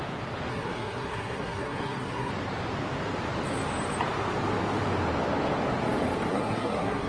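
Steady street ambience of city traffic, with a low engine rumble growing a little louder about four and a half seconds in.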